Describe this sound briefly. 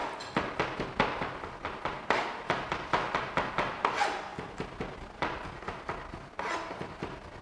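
Chef's knife chopping garlic on a cutting board.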